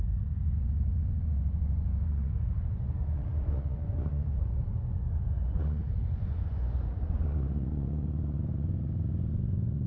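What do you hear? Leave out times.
Motorcycle engine running under way, with wind noise on the microphone.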